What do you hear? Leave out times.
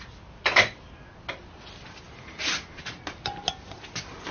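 Scattered light clicks and knocks from tools being handled on an aluminium cylinder head and set onto a valve guide driver.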